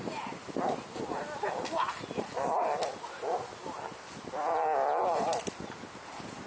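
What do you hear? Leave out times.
German shepherd barking in agitation during bite work, mixed with a man's wordless shouts.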